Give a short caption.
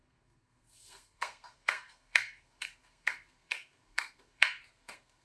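Hands slapping a back in percussive massage strokes.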